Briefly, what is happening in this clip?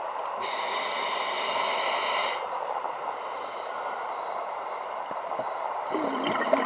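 Scuba regulator breathing underwater.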